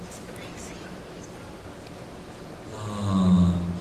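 Low hall background, then about three seconds in a man's low, drawn-out hum into a handheld microphone, a thinking sound before he starts to answer.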